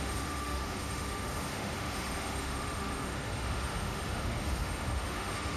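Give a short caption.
Embraer 170 regional jet running on the apron during pushback: a steady turbine whine over a low rumble.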